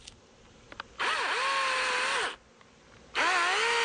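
Echo 2500T battery-powered top-handle chainsaw revved twice, each run about a second long: the electric motor's whine climbs quickly, holds steady over the chain's hiss, then winds down when the trigger is released.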